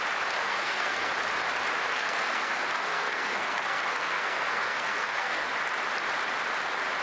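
Sustained applause from a large seated audience: many hands clapping together in a dense, even wash that holds steady.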